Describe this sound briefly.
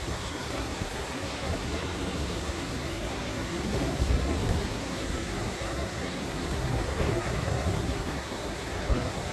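Mountain stream rushing and cascading over boulders, a steady water noise, with wind gusting on the microphone as uneven low rumbles.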